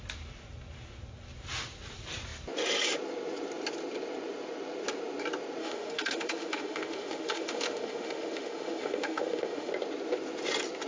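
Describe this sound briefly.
Handling of a steel fuel tank and parts on a concrete floor.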